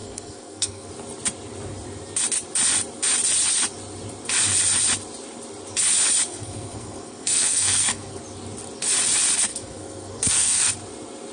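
Stick electrode arc welding on thin steel tubing: the arc crackles and hisses in about eight short bursts of roughly half a second each, struck again about every second and a half, with a quieter low hum in between. This is welding in short spots, which the welder holds is all that thin tubular steel allows.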